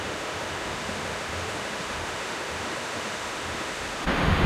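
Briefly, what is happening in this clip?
Creek running steadily, an even rushing of water.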